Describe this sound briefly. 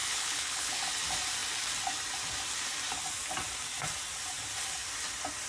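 Onion and frozen bell pepper pieces sizzling in oil in a stainless steel frying pan.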